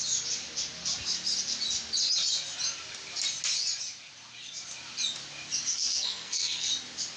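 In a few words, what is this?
bird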